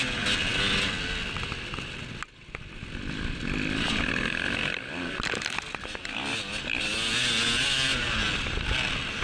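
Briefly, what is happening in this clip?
Off-road racing motorcycle engine revving hard and easing off again and again as it is ridden.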